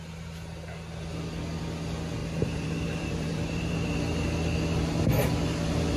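A steady low mechanical hum with a faint high whine, slowly growing louder, and two light clicks, one a little past two seconds in and one near five seconds.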